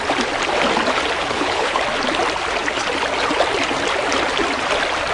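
Steady flow of water in a stream, a continuous even rush with faint irregular trickling.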